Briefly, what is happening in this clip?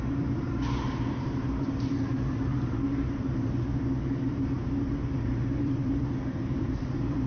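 Steady low mechanical hum, like pump or ventilation machinery.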